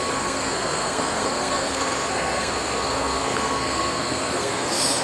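Steady background noise of a large exhibit hangar: an even ventilation rush with faint steady hums, and a brief hiss about five seconds in.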